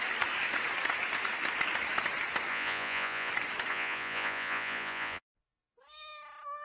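Applause, steady clapping for about five seconds that cuts off suddenly. After a short pause comes one long domestic cat meow, dipping in pitch at its end.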